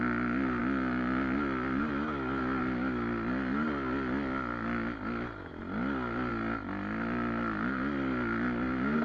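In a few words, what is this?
motorcycle engine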